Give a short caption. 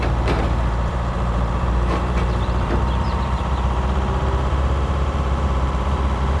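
Miniature toy tractor running as it hauls a log trailer through sand.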